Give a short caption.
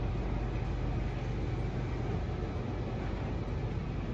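Steady low hum and rumble inside a stationary Kawasaki & Nippon Sharyo C751B metro train car as it stands at the platform with its doors open.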